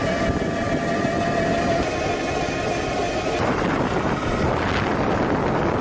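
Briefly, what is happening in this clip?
Steady road-vehicle running noise.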